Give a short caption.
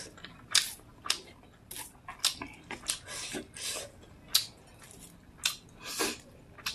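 Close-miked eating sounds: fingers mixing rice with chicken gravy, and mouth chewing with many short wet clicks and smacks.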